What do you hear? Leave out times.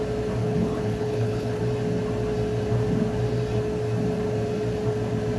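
Steady machine hum with a constant mid-pitched tone.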